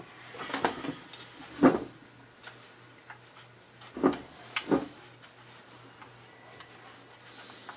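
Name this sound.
carpet binding machine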